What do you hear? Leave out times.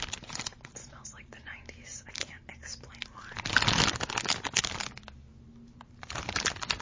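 Thin plastic toy bag crinkling and tearing right at a microphone, in quick crackles.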